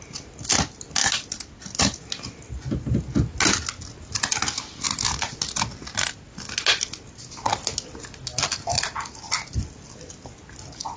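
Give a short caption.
German Pinscher chewing a dried fur-covered chew.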